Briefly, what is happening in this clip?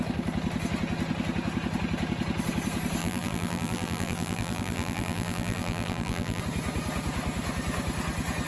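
Assembled band sawmill running steadily while its blade rips lengthwise through a large timber beam. A constant mechanical drone from the saw's drive is mixed with the hiss of the cut.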